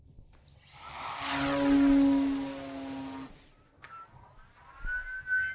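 Explorer BF F5J electric RC glider making a fast low pass: a rush of air with a steady whistling tone swells for about three seconds and then fades.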